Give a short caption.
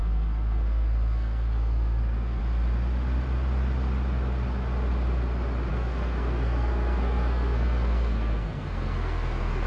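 Diesel engine of a 2000 Freightliner FL70 water truck running.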